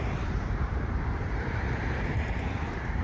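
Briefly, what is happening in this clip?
Wind buffeting the microphone in uneven gusts, over a steady outdoor hiss that swells and fades.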